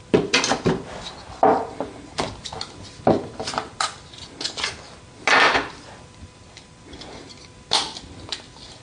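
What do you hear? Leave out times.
Hard plastic 3D-printed mold-box walls being slid off a freshly cast plaster block and handled on a tabletop: scattered clicks and knocks with a few short scraping rubs.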